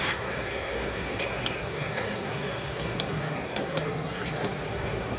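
A steady low electric hum with a few light clicks and taps scattered through it.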